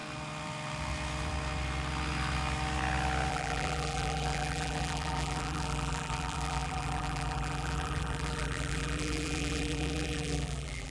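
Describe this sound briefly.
Gaui R5 Speed electric RC helicopter, with a brushless motor driving geared main and tail rotors, flying: a steady motor-and-gear whine over the chop of the rotor blades, growing louder as it comes in low and close.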